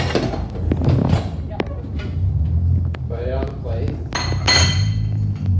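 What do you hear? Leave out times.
Plates and cutlery clinking and knocking on a kitchen counter, with a few sharp, ringing clinks, amid short bursts of voices.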